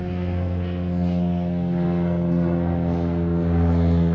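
Propeller airplane passing over: a steady engine drone that slowly grows louder.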